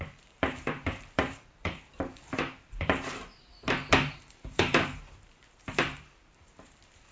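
Black potato masher mashing overripe bananas in a ceramic bowl: a quick run of soft knocks, about two to three a second, that thins out over the last two seconds.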